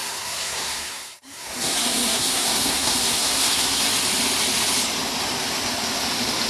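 Steady rushing of water from a waterfall running low in the dry season. The sound drops out briefly about a second in, then returns louder and steady.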